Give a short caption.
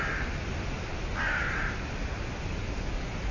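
Crows and jays calling.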